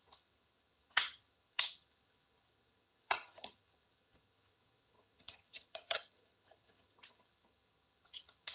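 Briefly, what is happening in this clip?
Irregular sharp pops and clicks, scattered through with short gaps, from a plastic squeeze tube being pressed to pipe thick coloured paste onto slime.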